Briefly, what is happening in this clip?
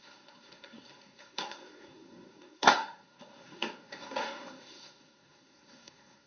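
A dog eating liver pâté from a foil tray and picking it up in its mouth: scattered knocks and crinkles of the foil tray.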